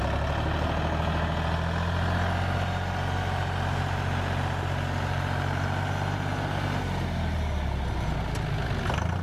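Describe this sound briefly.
1997 John Deere 5400 tractor's 2.9-litre three-cylinder diesel engine running, its speed changing between steady levels.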